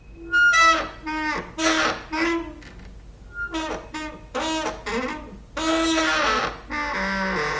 Mladinska, Maribor, Slovenia - late night creaky lullaby for cricket/6
cricket outside, exercising creaking with wooden doors inside